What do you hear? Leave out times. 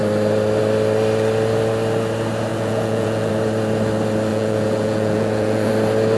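Yamaha XJ6's inline-four engine under way.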